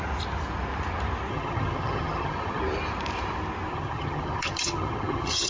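A steady low rumble of background noise, with two sharp clicks close together about three-quarters of the way through and a short hiss soon after; a faint steady hum comes in around the middle.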